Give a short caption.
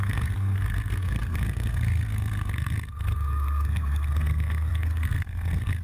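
Yamaha FJR1300 sport-touring motorcycle's inline-four engine running at road speed under heavy wind rush, heard through a camera on the front fairing, with a steady low rumble and a constant clicking and rattling from the loosely mounted camera.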